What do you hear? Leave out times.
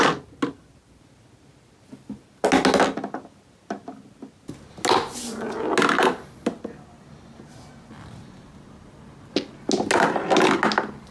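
Small balls on a tabletop mini pool table clacking together and knocking against the rails as a cat bats them with its paw, in about nine short bursts with pauses between.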